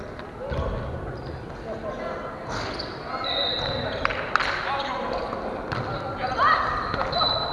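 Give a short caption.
Volleyball being hit and bouncing on a wooden gym floor in a large hall, a few sharp smacks.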